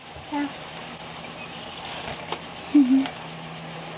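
A child's short, quiet "yeah" and a second brief vocal sound a few seconds later, over a steady low hum. There is a faint click near the middle.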